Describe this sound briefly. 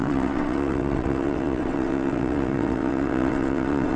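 Yamaha RX King two-stroke motorcycle engine running under the rider at cruising speed.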